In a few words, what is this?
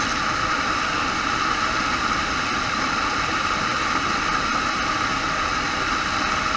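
waterfall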